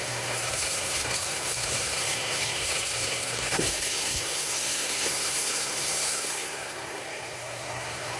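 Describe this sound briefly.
Dyson Ball Multifloor vacuum running steadily through its hose wand, with a rough crunching rattle as rice, candy and rhinestones are sucked off the carpet. The rattle swells and eases as the wand sweeps back and forth.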